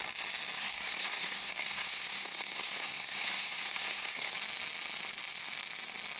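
MIG welding arc laying a first pass on steel with .030 wire at 22.4 volts and 531 inches a minute: a steady, crackling sizzle that strikes up abruptly just after the start and holds without a break.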